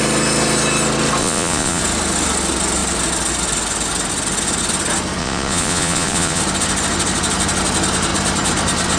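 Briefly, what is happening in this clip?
Norwood LumberPro HD36 portable band sawmill.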